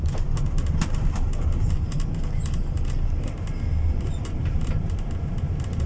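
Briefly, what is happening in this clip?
Steady low rumble of an air-conditioned passenger bus's engine and road noise heard from inside the moving cabin, with scattered light clicks and rattles.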